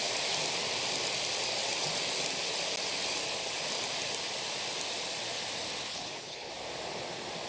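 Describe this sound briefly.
OO gauge model trains running along the track.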